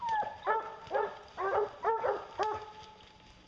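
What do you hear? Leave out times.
Hounds baying at a black bear up a tree.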